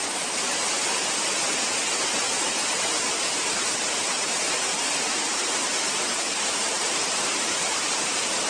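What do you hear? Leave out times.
Fast glacial meltwater river rushing and churning over boulders: a loud, steady rush of water with no let-up.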